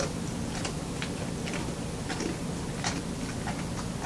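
Airedale Terrier crunching a hard bone-shaped dog biscuit: faint, irregular crunches, two or three a second.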